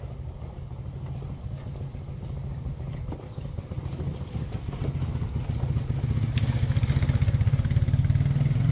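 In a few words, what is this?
vehicle engine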